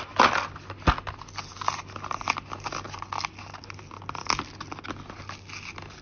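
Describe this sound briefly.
Blister pack being opened by hand.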